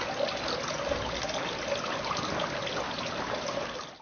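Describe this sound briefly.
Spring water trickling and splashing from a pipe into a stone basin, steady.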